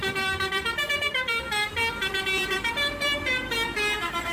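Bus telolet horn playing a tune: a multi-note horn sounding several steady tones together, stepping from note to note without a break.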